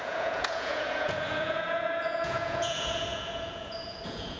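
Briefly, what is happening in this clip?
A volleyball being served and struck during a rally, with several sharp ball hits and short high sneaker squeaks on the gym floor as the players move, echoing in a large hall over a steady pitched hum.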